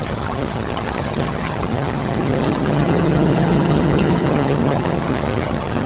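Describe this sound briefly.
Ocean surf breaking on a rocky shore: a steady wash of waves.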